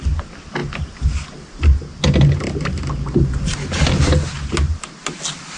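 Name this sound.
water lapping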